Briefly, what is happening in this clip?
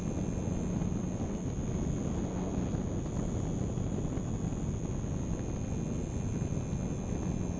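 Onboard sound of a HobbyZone Super Cub LP radio-controlled model plane in flight: its electric motor and propeller running steadily under loud wind rush over the microphone.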